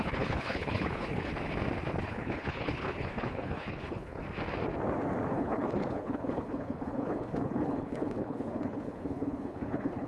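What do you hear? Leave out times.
Wind and rolling noise picked up by a helmet camera as mountain bikes ride fast in a pack.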